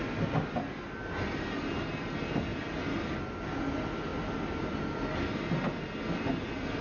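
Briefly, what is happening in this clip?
Hardinge Bridgeport VMC 760 XP3 vertical machining centre running, its table traversing back and forth. A steady mechanical running noise with a constant high whine and a few light knocks.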